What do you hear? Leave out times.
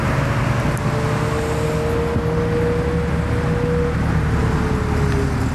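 Cars driving slowly past one after another, their engines running steadily with road noise; a silver Mercedes-Benz SL passes close by. A held engine tone drifts slightly up and down in pitch throughout.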